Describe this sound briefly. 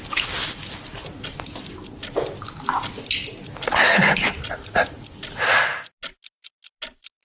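Quiz answer timer: quick, even clock ticking counting down the thinking time.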